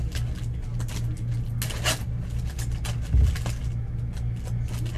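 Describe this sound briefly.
Foil trading-card pack wrappers being torn open and handled.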